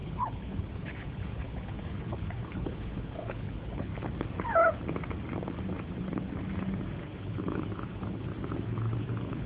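Cat purring steadily while nursing kittens, with a kitten's short high mew about four seconds in and a couple of fainter squeaks earlier.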